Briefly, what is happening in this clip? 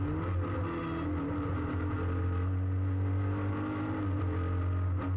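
Peugeot 306 S16 rally car's four-cylinder 16-valve engine revving hard, heard loud from inside the cabin.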